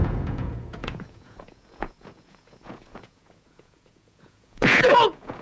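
The tail of the film score dies away, leaving a few faint taps. About four and a half seconds in, a sudden loud vocal burst, a yell or cry, is followed by several more short sharp bursts.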